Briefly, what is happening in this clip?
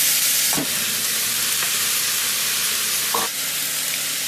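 Pork belly and vegetables sizzling in a hot wok, a steady frying hiss, with scattered clinks and scrapes of a metal slotted spatula against the wok as the food is tossed.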